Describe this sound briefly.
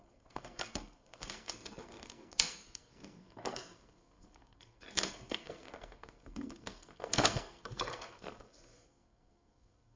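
Plastic packaging handled by hand: a clear plastic clamshell and a soft plastic wrap crinkling and crackling.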